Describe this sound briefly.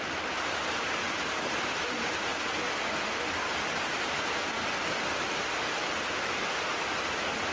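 Steady rain falling, a continuous even hiss.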